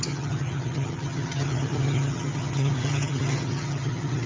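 Marinated lamb chops sizzling and spitting over the gas flames of a Blue Star Platinum char-broiler, with a steady low hum underneath.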